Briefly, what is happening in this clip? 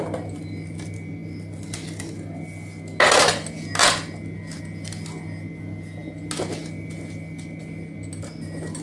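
Steel pots, lids and ceramic dishes being handled and set down on a stone countertop: scattered clinks and knocks.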